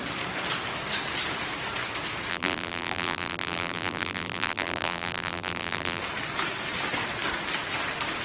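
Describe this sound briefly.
Heavy rain mixed with hail falling on paved ground: a dense, steady hiss with many sharp ticks of hailstones striking.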